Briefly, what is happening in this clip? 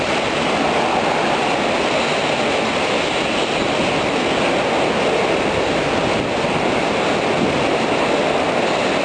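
Heavy typhoon rain and strong wind making a steady, loud rushing noise.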